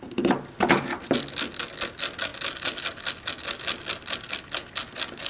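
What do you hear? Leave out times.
Small screwdriver driving screws back into the plastic battery cover of a wireless hitch camera, fastening the gasketed cover: runs of rapid small clicks and scrapes.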